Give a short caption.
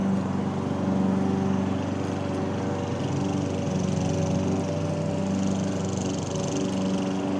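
Steady drone of a small motor running.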